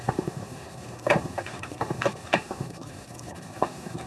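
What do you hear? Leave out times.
Irregular light clicks and knocks of metal parts being handled while the variator is fitted on an MBK Spirit scooter engine.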